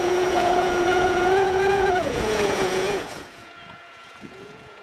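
Steady whine of an RC speedboat's motor running at speed, heard close from a camera on the boat, over the rush of water spray; the pitch sags slightly about two seconds in. About three seconds in it gives way to the much fainter whine of an RC speedboat running across the water at a distance, with wind.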